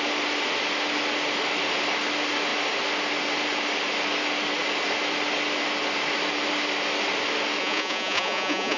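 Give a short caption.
Beam saw with 11 kW saw units running through its cutting cycle: a loud, steady whir with a steady low hum underneath, unchanging throughout.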